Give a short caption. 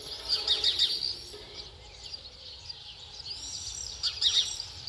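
House martins and common swifts calling around the nests and nest boxes under the eaves. Many short, high chirps come in quick runs.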